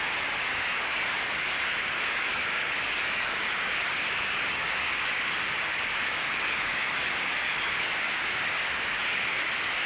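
Loud, steady rushing noise like static, with no change in level.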